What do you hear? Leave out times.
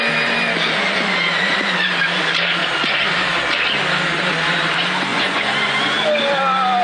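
Citroen C3 R5 rally car's turbocharged four-cylinder engine driven hard, heard from inside the cabin.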